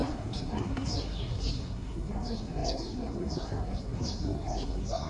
Meljska cesta, Maribor, Slovenia - corners for one minute
one minute for this corner: Meljska cesta 86
20 August 2012, ~20:00